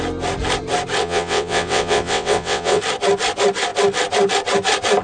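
Small blunt handsaw cutting by hand into a thick timber beam, in fast, even back-and-forth strokes of about four to five a second, stopping suddenly near the end.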